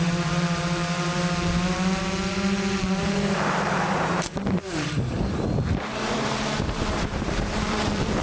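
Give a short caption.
A quadcopter's Multistar 2212 920kv brushless motors and 12-inch carbon-fibre propellers whirring steadily in flight, heard from the onboard camera, with the pitch shifting a few times.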